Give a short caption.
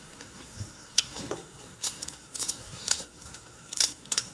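Close-up mouth sounds of eating pani puri: crisp fried puri shells cracking and crunching, with wet chewing clicks and a few short hissy slurps.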